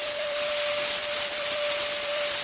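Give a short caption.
An air compressor runs with a steady high whine while a sandblaster's air hose blasts in spells of loud hiss.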